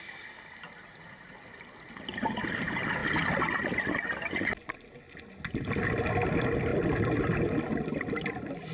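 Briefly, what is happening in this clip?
Scuba regulator exhaust bubbles heard underwater.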